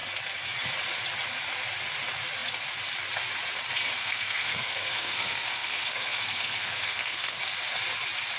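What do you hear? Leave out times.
Sirloin steaks sizzling loudly in hot olive oil in a frying pan.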